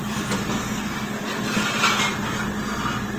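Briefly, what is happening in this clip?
A spoon stirring and scraping diced chicken in a frying pan, with knocks of pots and utensils, over a steady low hum.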